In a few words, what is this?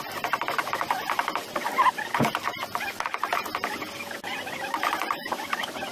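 frying onions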